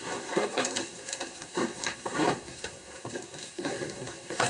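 Plastic furnace control board cover being handled and pressed together on a wooden tabletop: irregular rubbing and scraping with small clicks and knocks as the copper terminals are worked through the cover, and a sharp click near the end.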